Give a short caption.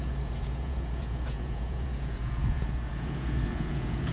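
Steady low machine hum, with a few faint clicks scattered through it.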